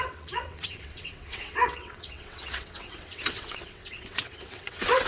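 A dog barking several short barks, in twos, with a few sharp clicks of hand pruning shears snipping branches.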